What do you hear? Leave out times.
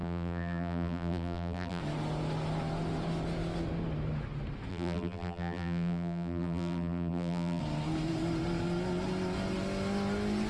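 Race car engine running hard on track. Its pitch holds steady.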